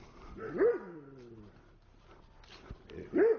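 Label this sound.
dog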